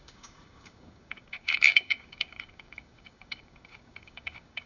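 Small metal parts clinking and ringing: a sharp cluster of clinks about two seconds in, then lighter irregular ticks, as the oil pump's bolts are handled by hand.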